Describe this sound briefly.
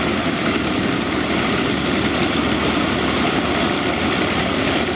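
The Martin Mars flying boat's four radial piston engines running steadily at low power as it taxis on the water: a continuous, even propeller drone.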